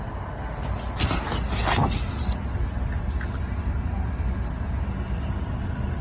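Crickets chirping faintly in the background, a steady run of short, evenly spaced high-pitched chirps, with a couple of soft knocks, the loudest about two seconds in.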